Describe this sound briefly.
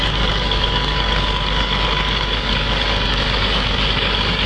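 2011 Challenger MT645C tractor's six-cylinder diesel engine running steadily at idle.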